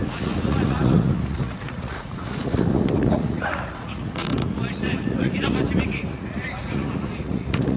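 Wind buffeting the camera microphone in a steady low rumble, with faint shouts from players on the pitch coming and going.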